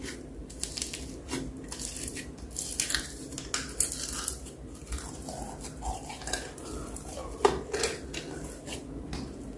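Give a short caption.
Fingers pressing into and pulling red slime topped with foam beads out of a plastic jar: irregular crackling, squishing and sticky tearing sounds.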